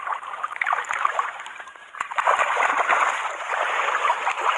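Hooked Sakhalin taimen thrashing in shallow water as it is drawn to the landing net: choppy splashing and sloshing that grows louder a little past halfway.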